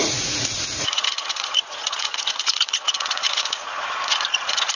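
Sweet corn, sausage and meatball pieces sizzling in a nonstick wok while a wooden spatula stirs them, with many quick scrapes and taps against the pan.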